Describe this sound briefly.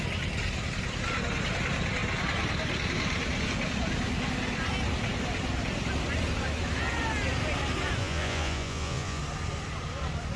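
Vehicle engines running as procession trucks move slowly past, under the chatter of a roadside crowd.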